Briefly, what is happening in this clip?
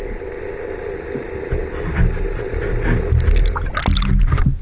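Muffled underwater sound with a steady hum.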